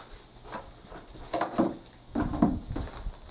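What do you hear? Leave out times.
Bubble wrap and plastic packaging rustling and crinkling as it is handled, in irregular bursts.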